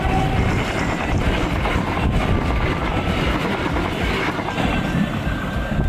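Several battery-powered toy trains running on plastic track at once: a continuous whir of small motors and rattle of wheels, with brief high tones now and then.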